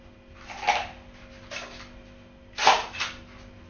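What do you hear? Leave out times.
Handling noises from a large sheet of clear glass being carried and laid flat on a carpeted tile floor: scattered light knocks and scrapes.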